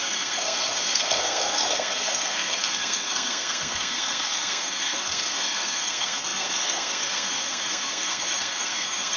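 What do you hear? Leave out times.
Handheld shower head spraying a steady stream of water onto a soaked T-shirt and into the tiled shower stall, a continuous hiss of running water.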